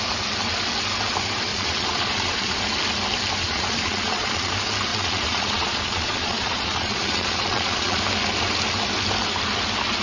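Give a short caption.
Beer-battered cod fillets frying in hot oil in a skillet: a steady, loud sizzle.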